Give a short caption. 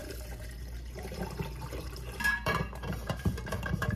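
Iced coffee poured and stirred over ice in a tall tumbler: liquid running and ice clinking against the cup.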